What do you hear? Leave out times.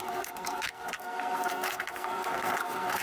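Thin perforated metal sheets and copper sheeting being handled and laid against a wooden box on a workbench: light metallic clinks and rattles, irregular throughout, over a steady faint hum.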